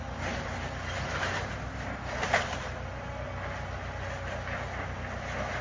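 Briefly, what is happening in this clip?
Excavator's diesel engine running steadily, with a few knocks and cracks of barn timber and debris as it works into the barn.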